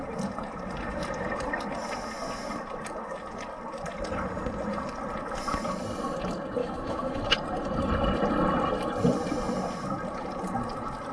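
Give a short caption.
Scuba diver's regulator breathing heard underwater.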